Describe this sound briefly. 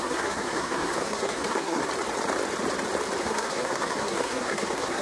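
Creek water flowing steadily over a series of small rock cascades.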